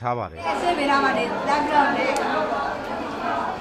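Many people talking at once in a crowded classroom: a steady, dense babble of overlapping voices that starts about half a second in.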